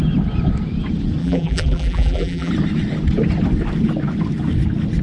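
Wind rumbling on the microphone and water against a small boat's hull, choppy and unsteady, with a few light clicks and knocks scattered through.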